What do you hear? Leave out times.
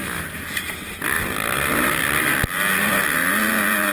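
250 motocross bike engine revving hard, its pitch rising and falling over and over as it is worked through the gears on the track.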